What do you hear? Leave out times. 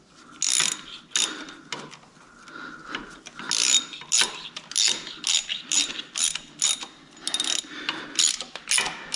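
Hand socket ratchet wrench clicking in irregular bursts of quick back-and-forth strokes as a bolt is turned.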